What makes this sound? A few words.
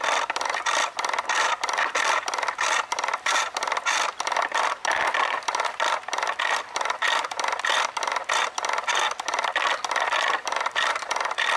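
pole lathe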